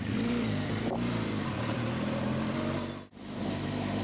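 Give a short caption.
Benelli TRK 502X's parallel-twin engine running under way.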